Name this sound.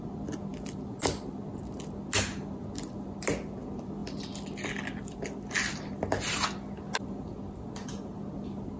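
slime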